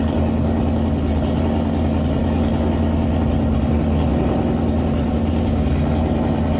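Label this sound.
car engine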